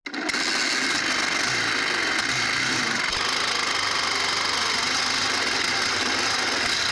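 An engine running steadily at a constant speed, cutting in abruptly a moment after the start.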